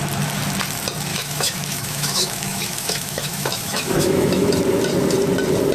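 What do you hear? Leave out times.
Egg fried rice sizzling in a wok as a metal ladle stirs and scrapes it, with sharp clicks of the ladle striking the wok.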